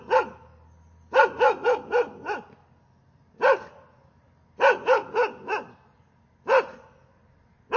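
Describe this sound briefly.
A dog barking over and over in quick runs of two to four barks, with short pauses between the runs and an occasional single bark.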